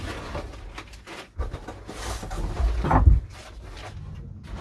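Things being handled and set onto a wooden shelf: a few knocks and a short rustle of packaging, the loudest knock about three seconds in.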